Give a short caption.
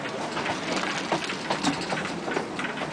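Carriage of the Blue Mountains Scenic Railway running down its steep incline, rattling with rapid, irregular clicks and clanks from the wheels and frame on the track.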